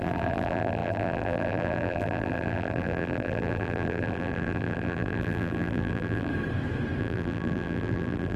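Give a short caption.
Taipei Metro C371 train's IGBT-VVVF traction inverter and motors whining over steady wheel-and-rail rumble. The whine falls in pitch in two stages as the train brakes into a station, and the overall noise eases slowly.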